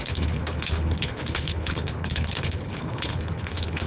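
Wood bonfire burning with many irregular crackles and pops, over a steady low rumble.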